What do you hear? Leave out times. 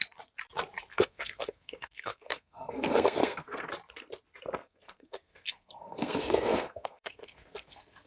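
A person eating spicy soft-tofu soup with chewy jjolmyeon noodles.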